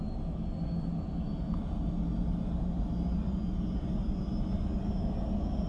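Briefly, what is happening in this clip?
Helicopter engine and rotor running up just after start, heard from inside the cabin: a steady drone with a whine that climbs slowly in pitch.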